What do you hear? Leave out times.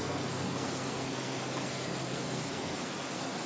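Loud, steady rush of water in heavy rain, an even hiss with no breaks.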